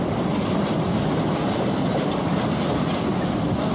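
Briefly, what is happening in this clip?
Freight train of empty flat wagons rolling past at low speed: a steady rumble from the wagons, with light clicks from the wheels on the track.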